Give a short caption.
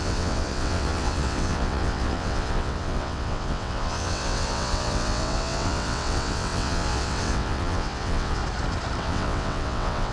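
Electric racing kart's motor whine, rising in pitch several times as it accelerates out of corners and dropping back as it lifts, under heavy wind rumble on the onboard camera.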